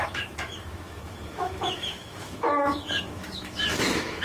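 Desi chickens clucking in short, scattered calls, with one louder call a little past halfway through.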